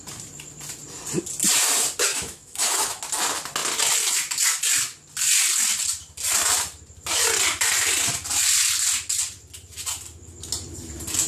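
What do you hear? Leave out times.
Small boxes and styrofoam cooler boxes being handled and stacked: repeated scraping and rustling.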